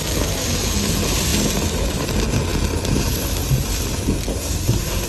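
Thick slice of A5 Kuroge wagyu steak sizzling on a gas yakiniku grill grate: a steady hiss of fat frying and spitting.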